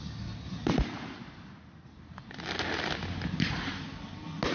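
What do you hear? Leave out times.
Fireworks display: aerial shells bursting with sharp bangs, each trailing off in an echo.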